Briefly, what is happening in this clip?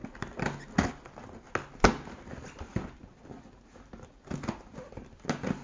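A taped cardboard shipping box being opened by hand: packing tape peeling and tearing, cardboard flaps rustling and creaking, with irregular knocks and clicks of the box against a wooden table.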